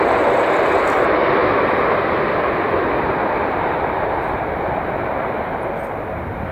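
Airbus A330 jet engines during the landing rollout: a steady rushing jet noise that slowly fades as the airliner slows.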